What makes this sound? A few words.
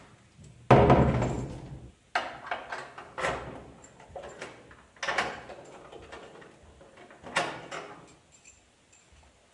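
door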